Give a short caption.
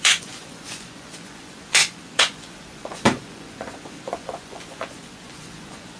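Plastic bottle of glue and liquid-detergent slime mix being shaken by hand: scattered sharp knocks and clicks.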